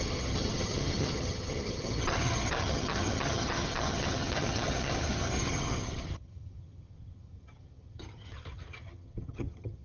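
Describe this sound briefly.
Oxy-acetylene welding torch.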